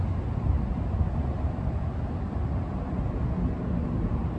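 Steady low rumble of road traffic on the overpass, with gusty wind on the microphone.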